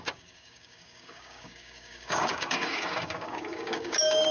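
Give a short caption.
1976 Williams Grand Prix electromechanical pinball machine starting a game: its relays and score motor clatter in quick bursts of clicks as the machine resets, with a few single clicks between the bursts.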